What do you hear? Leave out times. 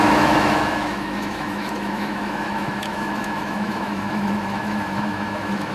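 Colchester Master 2500 lathe running with a steady hum while an 8 mm chucking reamer is fed into an aluminium part.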